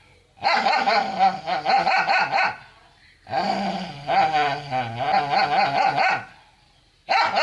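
A dog yowls and barks in three long, wavering bouts of rapid calls with short pauses between them. It is complaining at food being held back from it.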